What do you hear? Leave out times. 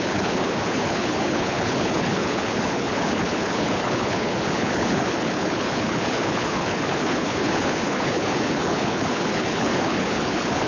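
Glacial meltwater river rushing through a narrow rock gorge, a steady roar of white water.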